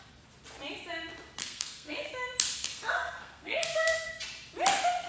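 A woman's voice calling short words to a dog, several rising calls growing louder in the second half, with two sharp taps about halfway through and near the end.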